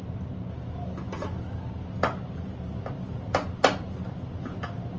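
Sharp clicks and taps of the metal access cover being fitted back onto a Rheem electric water heater, three of them about two, three and a half and four seconds in, over a steady low hum.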